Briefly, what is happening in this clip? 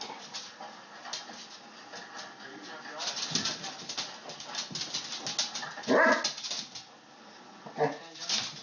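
Two basset hounds play-fighting on a wood floor: scuffling and scrabbling throughout.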